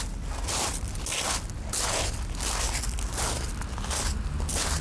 Targ Rakowy, Gdańsk, Polska - IKM picnic 2
Dźwięki nagrano podczas pikniku zrealizowanego przez Instytut Kultury Miejskiej.
Nagrania dokonano z wykorzystaniem mikrofonów kontaktowych.